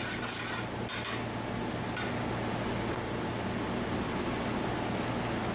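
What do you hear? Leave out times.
Small steel clutch parts, a push rod and lifter piston, clinking and scraping against a dish as they are dipped in oil.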